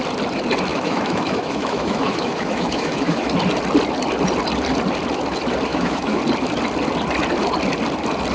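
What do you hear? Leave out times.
Running water trickling steadily, a continuous even rush.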